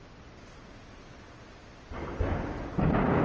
W 135th St, New York, NY, USA - Harlem Thunder
Louder than usual thunder (due to a thermal inversion condition) triggers distant car alarms during a quiet morning in Central Harlem, NYC. Raining and ~52 degrees F. Tascam Portacapture X8, X-Y internal mics facing north out 2nd floor apartment window, Gutmann windscreen, Gitzo tripod. Normalized to -23 LUFS using DaVinci Resolve Fairlight.